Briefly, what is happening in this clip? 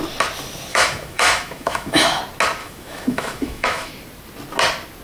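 A metal spoon scraping and knocking inside a hollow pumpkin as it loosens the flesh and seeds. It comes as about a dozen irregular sharp clicks and brief scrapes.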